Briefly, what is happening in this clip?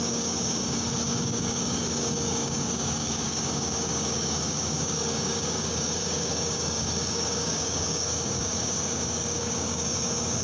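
Hyundai crawler excavator's diesel engine running steadily under hydraulic load as the machine slews round on the truck's flatbed, with a steady high-pitched whine over it.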